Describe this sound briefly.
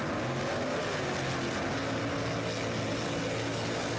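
Lifted mud trucks' engines running hard at high revs as they plough through a mud pit.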